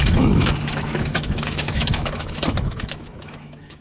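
Wind buffeting the microphone and a faint steady low hum, with many short clicks and taps. It all fades out toward the end.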